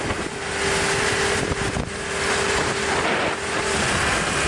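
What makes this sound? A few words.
wind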